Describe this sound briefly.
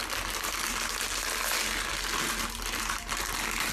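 Plastic instant-noodle packet crinkling and crackling as it is torn open and handled.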